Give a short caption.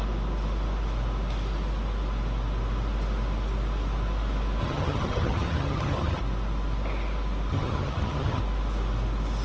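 Table tennis rally in a hall.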